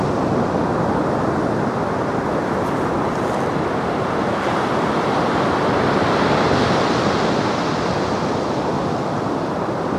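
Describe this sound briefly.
Black Sea surf breaking on the shore.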